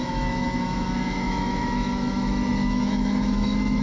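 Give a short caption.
Mazda MX-5 Cup race car's four-cylinder engine heard from inside the cockpit at racing speed.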